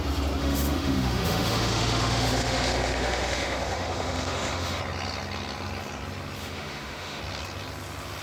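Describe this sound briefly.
Road traffic: a vehicle engine running with a low, steady rumble for the first two-thirds.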